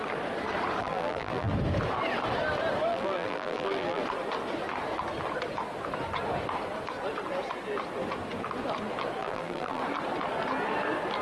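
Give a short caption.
Horse's hooves clip-clopping at a walk on a paved street, an irregular clatter of hoof strikes over a crowd talking.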